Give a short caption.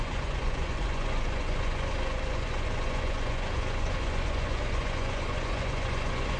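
Cummins L10 six-cylinder turbo diesel of a Leyland Tiger bus, heard from the driver's cab.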